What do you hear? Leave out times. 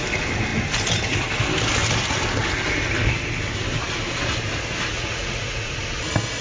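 Vacuum cleaner running steadily as its nozzle sucks small decorations out of glass dishes.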